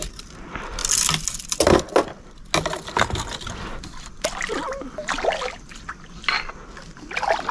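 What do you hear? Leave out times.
Irregular splashing and dripping of water around a fishing kayak, with scattered knocks and small rattles as gear is handled.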